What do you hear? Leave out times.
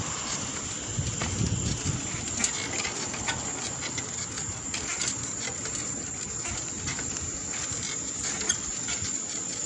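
A steady high-pitched chorus of insects such as crickets, over an uneven low rumble and scattered clicks from the camera moving along the pavement.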